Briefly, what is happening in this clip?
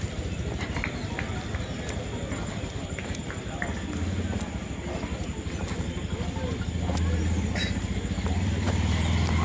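Footsteps on a dirt path, indistinct background voices and a low rumble on the microphone.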